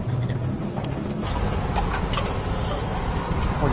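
Street traffic noise: a steady low rumble of passing vehicles, with a few faint clicks.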